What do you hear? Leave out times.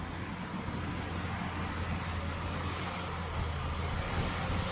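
Diesel engine of heavy earthmoving machinery running steadily under load.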